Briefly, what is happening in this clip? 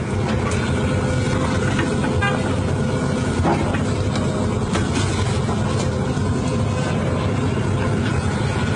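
Hydraulic excavator's diesel engine running steadily, with a few sharp knocks and cracks from the bucket working the rubble of a demolished house.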